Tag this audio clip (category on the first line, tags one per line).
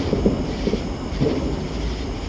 Sound effects > Other
america
fireworks-samples
free-samples
patriotic
United-States